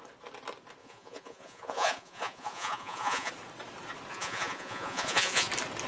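Gift packaging being torn and unwrapped by hand: a string of rustles, rips and crinkles that gets busier toward the end.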